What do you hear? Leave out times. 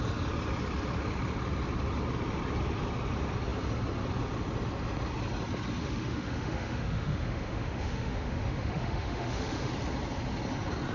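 Busy city street traffic, with buses and trucks running past close by.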